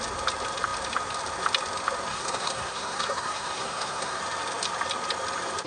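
Underwater ambience over a coral reef: a steady crackle of scattered sharp clicks, typical of snapping shrimp, over a faint hiss. Near the end a louder rushing noise swells up.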